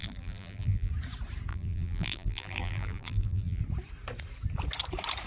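Water lapping against a small fishing boat's hull under a steady low rumble, with scattered sharp clicks and knocks.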